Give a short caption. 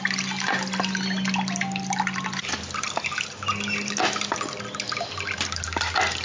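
Kitchen clatter while cooking.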